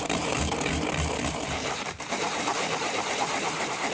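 Sawn edge of a small piece of white plastic pipe being sanded with quick back-and-forth strokes, about three a second, to remove the burrs and round the edges.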